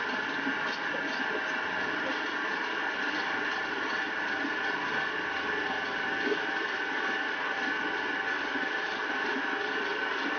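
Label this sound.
electric motor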